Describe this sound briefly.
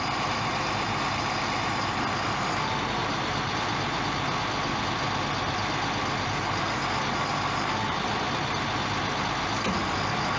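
Caterpillar 3126 inline-six turbo diesel in a Freightliner FL80 truck running steadily.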